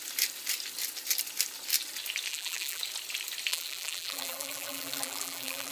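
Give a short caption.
A cleaver chopping kabocha squash on a wooden cutting board, a few sharp knocks.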